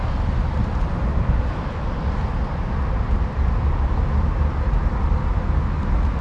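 Steady outdoor background rumble with a fainter hiss, heaviest in the low end and unbroken throughout.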